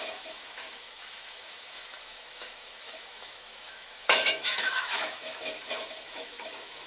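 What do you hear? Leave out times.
Cabbage and amaranth-leaf pakodi deep-frying in hot oil in a steel kadai, with a steady sizzle.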